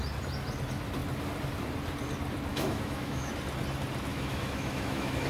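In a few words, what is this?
traffic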